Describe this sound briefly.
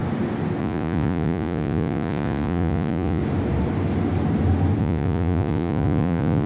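Cabin noise of a 2015 Gillig 29-foot hybrid bus underway, heard from a passenger seat: a steady drone from its Cummins ISB6.7 diesel and Allison hybrid drive mixed with road noise.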